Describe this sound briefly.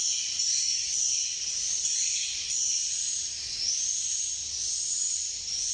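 Swiftlets twittering.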